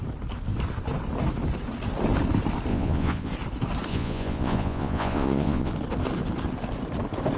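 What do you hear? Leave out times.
Wind buffeting a GoPro action camera's microphone while an electric mountain bike rides down a rough trail, with tyres on loose ground and the bike knocking and rattling over bumps.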